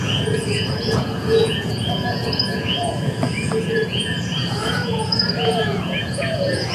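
Birds chirping and calling over a steady trilling of insects, with a couple of light clicks partway through.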